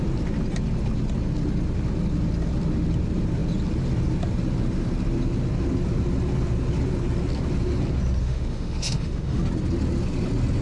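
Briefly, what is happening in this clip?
Four-wheel-drive vehicle driving a forest dirt road, heard from inside the cab: a steady engine and road rumble.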